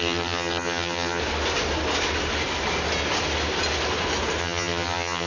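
Freight cars loaded with logs rolling past at steady speed: steel wheels rumbling and clattering over the rail joints.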